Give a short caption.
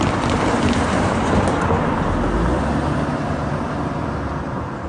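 A car passing on the road by a railway crossing.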